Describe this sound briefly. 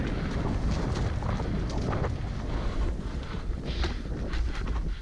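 Wind buffeting the microphone of a camera on a mountain bike riding fast down a dirt forest trail, a steady low rumble. Sharp knocks and rattles come through here and there as the bike runs over the rough ground.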